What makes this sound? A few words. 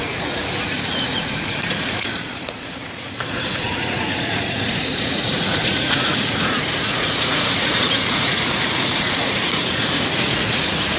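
ambience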